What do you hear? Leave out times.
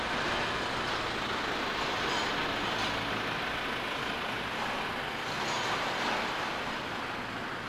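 Steady vehicle noise.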